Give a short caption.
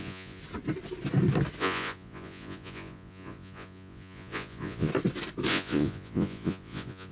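Irregular clicks, knocks and scrapes as laminated plywood table panels and small metal fittings are handled and fitted together.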